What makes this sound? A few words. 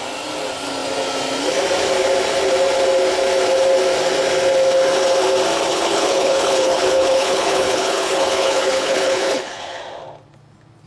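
blender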